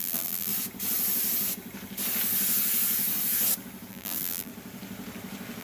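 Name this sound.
spray gun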